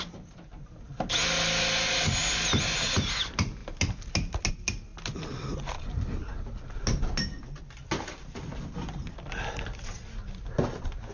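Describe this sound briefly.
Cordless drill boring a pilot hole through a pine door-lining board.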